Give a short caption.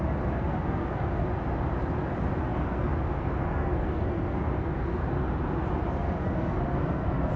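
Steady cabin noise of a Boeing 737 MAX 8 in cruise flight: an even low rumble of airflow and engines. A few light clicks sound over it.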